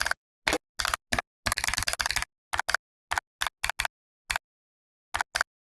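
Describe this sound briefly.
Computer keyboard typing: single key clicks and quick runs of keystrokes, with short pauses of dead silence between them.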